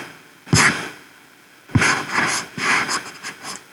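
Two faint clicks from computer input, about a second apart, the second followed by a soft breath; otherwise near silence.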